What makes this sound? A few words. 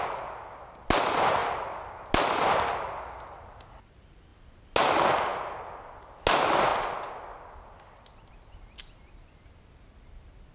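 pistol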